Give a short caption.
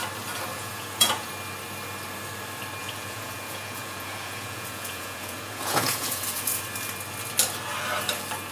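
Fried urad dal fritters being dropped into salted water in a steel bowl.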